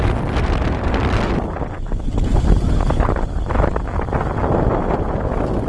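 Wind buffeting the microphone of a DN ice yacht sailing at speed, over the rumble and hiss of its steel runners on snow-covered ice. The hiss thins out for a while about one and a half seconds in.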